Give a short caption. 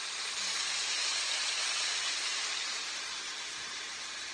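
Raw chicken pieces frying in hot oil with sliced onions in a large stainless steel pan: a loud, steady sizzle.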